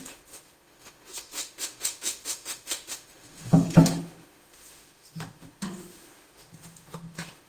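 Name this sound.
fish scaling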